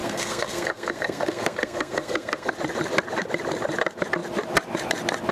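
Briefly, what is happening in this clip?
Small airbrush air compressor running with a steady hum.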